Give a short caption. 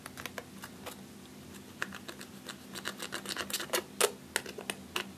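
A thin metal pick scraping and digging pressed eyeshadow out of the pans of a plastic palette: quick runs of small clicks and scratches.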